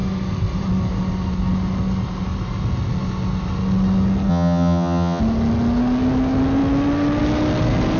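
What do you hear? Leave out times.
BMW S1000RR inline-four engine heard onboard at speed with wind rush.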